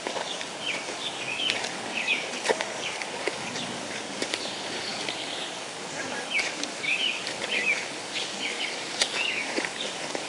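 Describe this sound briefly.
Quarter Horse hooves on arena sand at a walk and jog, with soft scattered hoofbeats. Birds chirp throughout.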